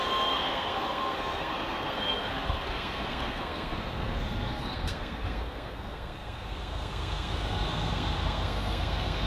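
Freight train rolling past with a steady rumble of wheels on rail, getting a little louder in the second half.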